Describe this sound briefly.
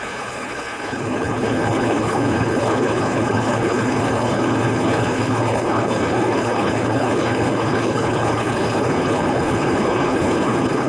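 Car driving at road speed, heard from inside the cabin.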